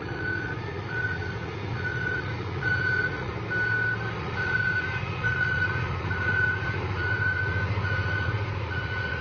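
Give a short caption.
Large mining haul truck reversing.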